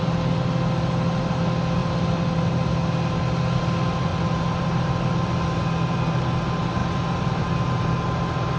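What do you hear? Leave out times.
Large farm-machinery engine running at a steady speed.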